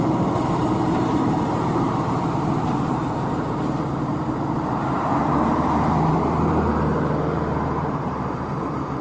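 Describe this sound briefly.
Heavily loaded cargo truck's diesel engine running as it passes close by and pulls away, the sound fading steadily.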